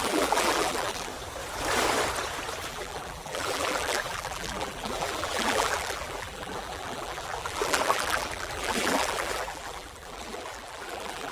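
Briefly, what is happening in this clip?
Atlantic surf washing up a sandy beach.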